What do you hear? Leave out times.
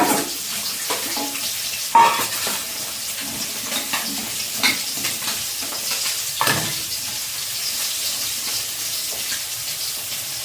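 Oil sizzling in a steel wok on a gas stove, with scattered clinks and knocks of a steel bowl and utensils.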